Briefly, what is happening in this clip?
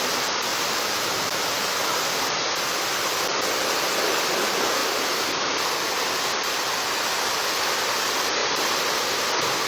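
Heavy rainstorm with floodwater running along a street: a loud, steady hiss of rain and rushing water.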